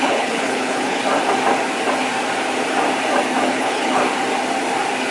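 A 2002 eMac booting from its SuperDrive: steady whirring hum and hiss of the computer's fan and spinning DVD drive as it reads the Mac OS X Tiger install disc.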